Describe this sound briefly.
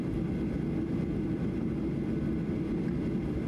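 Steady cabin noise of a Boeing 737-800 taxiing, from its CFM56-7B engines at taxi power: a low rumble with faint steady whining tones above it.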